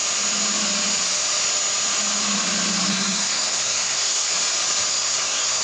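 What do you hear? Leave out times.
Angle grinder fitted with a core cutting bit running steadily while it grinds a hole into a black granite countertop.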